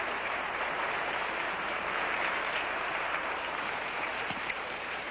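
Audience applauding: a steady sound of many hands clapping, growing a little louder around the middle.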